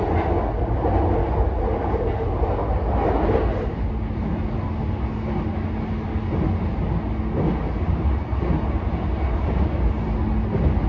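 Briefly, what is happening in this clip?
Running sound inside a car of a JR E233-5000 series electric train: a steady rumble of wheels on rail.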